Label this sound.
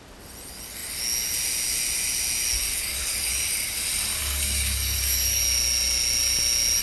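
electric drill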